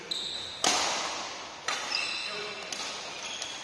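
Badminton rally: two sharp racket strikes on the shuttlecock, about a second in and again near two seconds, each ringing on in a reverberant hall. Short high squeaks of court shoes on the floor come between the strikes.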